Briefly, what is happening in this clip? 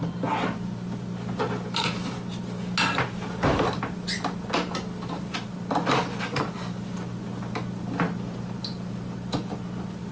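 Hands fumbling with a cable at the back of a monitor, plugging a DisplayPort connector into its port: irregular plastic clicks and knocks, over a steady low hum.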